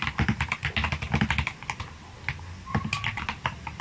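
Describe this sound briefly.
Steady fast typing on a modded Royal Kludge RK68 mechanical keyboard: lubed RK Red linear switches under PBT keycaps, with foam in the case and band-aid-modded stabilisers, giving a dense run of key clicks with a low, damped body to each stroke.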